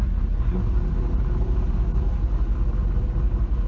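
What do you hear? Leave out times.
A car's engine running steadily, heard as a low rumble from inside the cabin.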